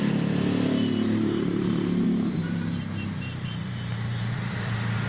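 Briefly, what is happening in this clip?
Steady road-traffic noise from a busy multi-lane highway.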